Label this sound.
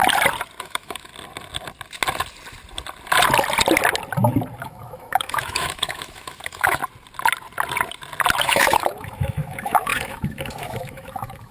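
water splashing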